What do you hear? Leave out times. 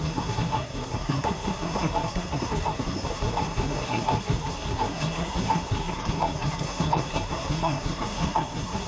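Dubbed-in recording of a full-size steam locomotive running.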